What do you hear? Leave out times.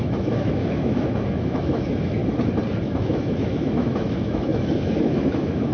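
Empty freight platform wagons of a train rolling past at speed, a steady rumble with wheels clattering now and then over rail joints.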